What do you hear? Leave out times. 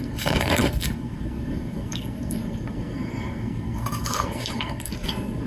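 Biting into and chewing a Kit Kat wafer bar with an orange Tootsie Fruit Chew: scattered crunchy crackles.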